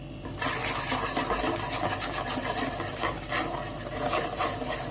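Wire whisk beating flour into a runny batter in a mixing bowl, a steady scratching and rubbing of the wires against the bowl with small ticks. It starts about half a second in. This is the first glass of flour being mixed into the wet ingredients of a yeast dough.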